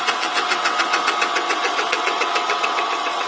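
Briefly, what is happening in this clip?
Vertical milling machine cutting an aluminium block: a steady whine from the machine's drive with a rapid, even ticking as the cutter bites into the metal.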